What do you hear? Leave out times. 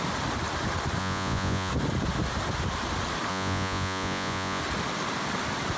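Steady rushing of a fast mountain stream tumbling over boulders in whitewater cascades.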